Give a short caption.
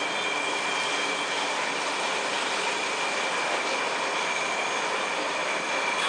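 Large aluminium pot of water heating on a stove burner: a steady hiss with a thin, high, constant whistle-like tone running through it.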